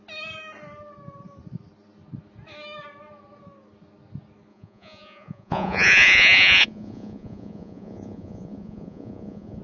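Three drawn-out meows, each falling in pitch, about two and a half seconds apart, then a loud harsh noise lasting about a second. After it a kitten purrs steadily.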